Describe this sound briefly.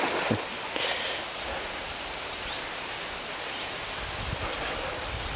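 A dog splashing into a pond and swimming out after a thrown stick.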